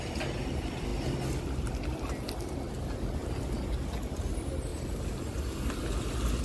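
SUV engine running at low speed as the vehicle reverses past up close, a steady low rumble.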